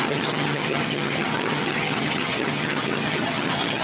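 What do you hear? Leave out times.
Steady crackling sizzle of salt-cod batter fritters frying in a large pot of hot oil, under indistinct chatter of several voices.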